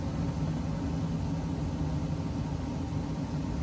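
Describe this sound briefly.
2019 Carrier Performance Series gas furnace starting a heating cycle. The draft inducer motor runs with a steady whine.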